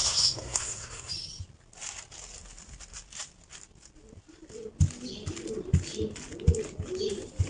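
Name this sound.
plastic bag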